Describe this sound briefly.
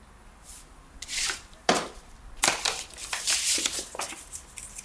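Scattered taps, clicks and rustles of someone working at a laptop on a table, touching its keys and the papers beside it.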